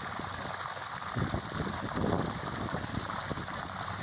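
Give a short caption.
Steady splashing and gurgling of water running into a pond, churning and bubbling over stones.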